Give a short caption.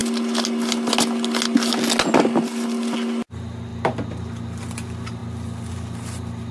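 Rustling and crinkling of paper towel and plastic film being handled around a raw yellowtail fillet.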